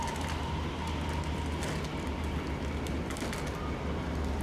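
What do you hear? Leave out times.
Diesel locomotive approaching, its engine a steady low rumble.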